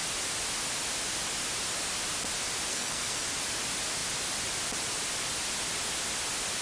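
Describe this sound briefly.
Loud, steady static hiss: an even rush of noise, strongest in the upper range, that does not change at all.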